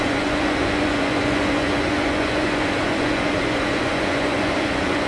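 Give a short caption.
Steady hum and hiss with a constant low tone and fainter higher tones, unchanging throughout.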